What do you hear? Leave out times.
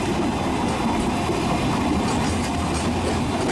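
Diaz Express tourist train running along the track, heard from aboard: steady, loud running noise of the wheels and carriages on the rails.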